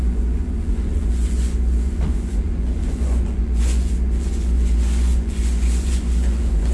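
A steady low mechanical hum, with a few faint, brief rubbing sounds of hands massaging a leg.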